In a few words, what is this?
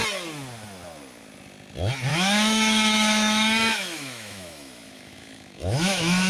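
chainsaw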